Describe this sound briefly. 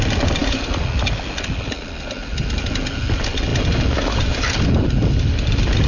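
Mountain bike rolling over a rough, rocky trail.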